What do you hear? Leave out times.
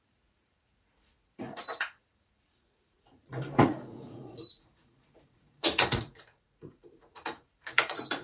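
Badminton racket being strung on a stringing machine.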